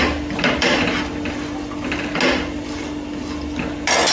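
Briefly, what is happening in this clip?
Steel spoon scraping and clinking against a non-stick frying pan as a thick date and nut mixture is stirred and pressed, a dozen or so separate strokes through most of the clip.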